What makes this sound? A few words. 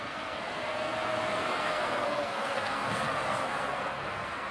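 truck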